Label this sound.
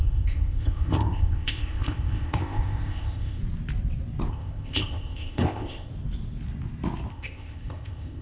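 tennis ball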